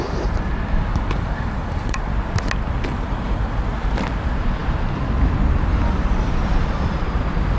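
Steady low outdoor rumble of nearby road traffic, with two sharp clicks a little over one and a half and about two and a half seconds in.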